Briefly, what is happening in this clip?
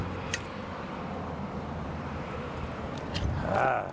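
A motor vehicle engine running nearby with a steady low hum, along with a few light clicks.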